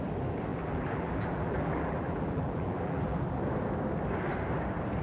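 Hurricane-force wind blowing hard and steadily against a camcorder microphone, with gusts swelling about three and a half seconds in and again near the end.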